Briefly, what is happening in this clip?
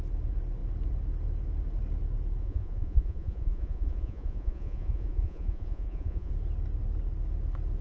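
Vehicle moving slowly, a steady low rumble of engine and wind on the outside microphone.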